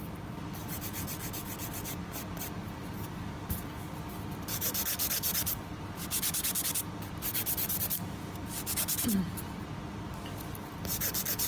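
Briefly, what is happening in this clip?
Hand nail file scraping over acrylic nails in quick back-and-forth strokes, coming in several bursts with short pauses between them.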